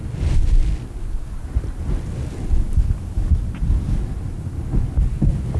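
Low, muffled thumps of footsteps and clothing rubbing on a clip-on microphone as a man walks over and kneels down, with a light click about three and a half seconds in.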